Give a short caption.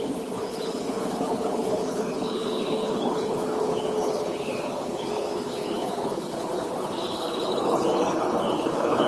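Steady outdoor background rumble with faint, short bird chirps scattered through it.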